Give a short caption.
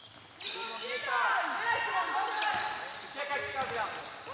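Basketball game on an indoor court: many short, high sneaker squeaks on the sports-hall floor, with the ball bouncing.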